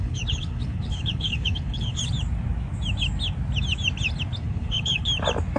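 Brahma chicks peeping: rapid clusters of short, high, falling chirps, with a few short lower calls near the end.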